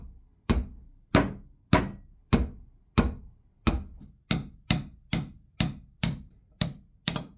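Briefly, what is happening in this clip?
Hammer blows driving a steel sleeve down over the spindle into the cast-iron housing of a Babcock milk-fat tester.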